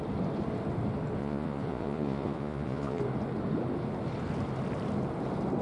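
Steady waterfront ambience: wind buffeting the microphone over the wash of the sea, with a low, even rumble underneath.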